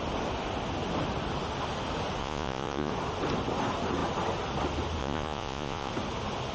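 Storm of heavy rain and strong wind: a dense, steady rushing noise, with a sharp knock about three seconds in.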